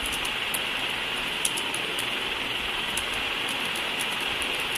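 Steady background hiss of room noise, with faint scattered keyboard clicks as text is typed.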